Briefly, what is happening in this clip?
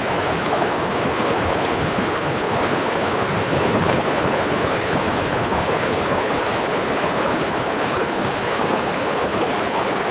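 Steady rain falling.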